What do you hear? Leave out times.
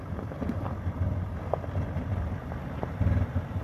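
Toyota LandCruiser LC200 wading through a creek.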